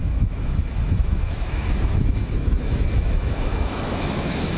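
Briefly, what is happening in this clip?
Airbus A400M's four turboprop engines droning as the aircraft flies low past.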